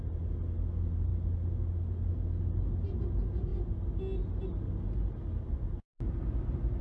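Steady low road and engine rumble heard from inside a moving car on the highway. The sound cuts out for an instant about five and a half seconds in, and about a second later a vehicle horn starts a long steady note.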